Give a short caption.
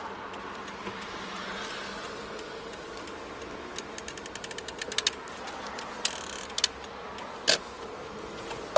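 Car driving in town, heard from inside the cabin: steady engine and road noise.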